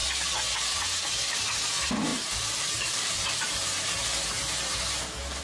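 Chopped kimchi sizzling as it hits hot oil in an enameled cast-iron pot and is stir-fried with a wooden spatula, with small scraping clicks. The sizzle starts suddenly and eases off near the end; a dull knock comes about two seconds in.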